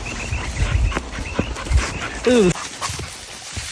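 A hunting dog searching through tall grass gives one short, falling whine about two and a half seconds in. Before it there is a low rumble.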